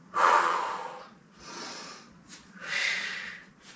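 A woman breathing hard from the effort of weighted sumo squats: three breaths, a loud exhale about half a second in, a quieter breath around two seconds, and another strong breath near three seconds.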